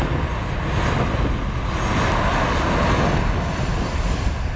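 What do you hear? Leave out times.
Jet airliners taxiing close by: a steady, loud rumble of idling jet engines that holds through without any sharp events.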